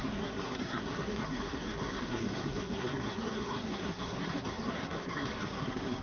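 A motor or engine running steadily, a constant low hum at an even pitch.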